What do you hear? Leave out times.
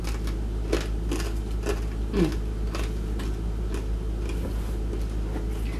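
Close-miked chewing and crunching of crispy fried chicken, heard as scattered short crackles and clicks over a steady low hum.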